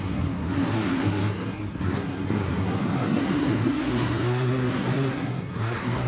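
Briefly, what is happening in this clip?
Bounty Hunter monster truck's engine running loud under hard throttle, revving up and down as it drives the dirt arena.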